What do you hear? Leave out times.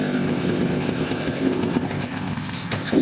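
Dirt bike engine ridden hard across sand, heard close from the rider's own bike. Its pitch climbs and drops again and again as the throttle opens and closes through the gears.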